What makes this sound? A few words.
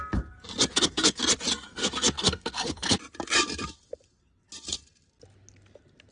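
spatula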